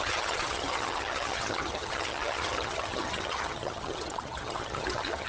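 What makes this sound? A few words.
water lapping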